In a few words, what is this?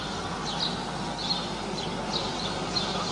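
brass choir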